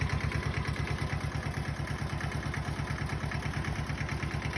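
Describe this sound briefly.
Small tractor diesel engine idling steadily, with an even, regular firing beat.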